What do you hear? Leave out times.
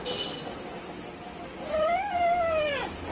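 A dog whining in excited greeting.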